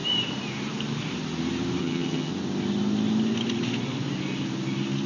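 Distant engine drone: a steady low hum that swells about one and a half seconds in and holds, as from a passing motorboat or light aircraft.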